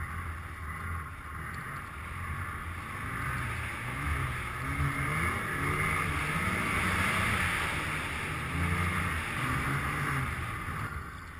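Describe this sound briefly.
Snowmobile engine running under way, revving up and down so that its pitch rises and falls again and again, over a steady rush of wind and track noise.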